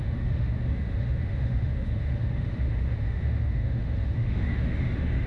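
Tokaido Shinkansen Kodama train running, heard from inside the passenger cabin as a steady low rumble.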